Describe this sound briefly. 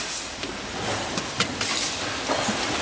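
Factory clatter from a concealed-hinge assembly line.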